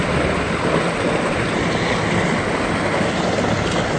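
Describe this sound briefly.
Wind blowing across a GoPro microphone: a steady rushing noise.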